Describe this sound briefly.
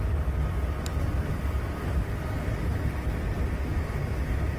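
Car driving at speed along a snow-packed road, a steady loud rumble of engine, tyres and rushing air.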